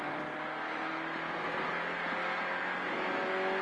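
Citroën Saxo VTS rally car's four-cylinder engine heard from inside the cabin, pulling hard at steady high revs with the pitch edging up. The engine note breaks right at the end as the driver changes gear.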